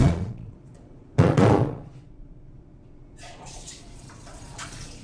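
Water sloshing and splashing twice, sharply, about a quarter second and a second in, then quieter running water from a tap.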